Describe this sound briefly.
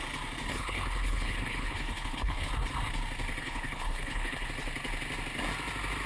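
KTM 300 two-stroke enduro motorcycle engine running at low revs and idling for most of the time, heard from a helmet-mounted camera.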